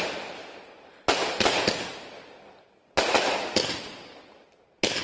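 Aerial fireworks bursting overhead four times, about every two seconds. Each is a sharp bang of two or three quick cracks followed by a crackling hiss that fades before the next shot.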